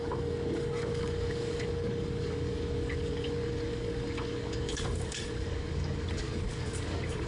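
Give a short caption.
Water splashing and trickling around a boat, over a steady motor hum that holds one constant pitch throughout.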